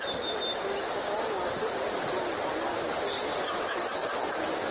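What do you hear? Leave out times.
Birds calling in three short bursts of rapid, clicky notes over a steady outdoor hiss.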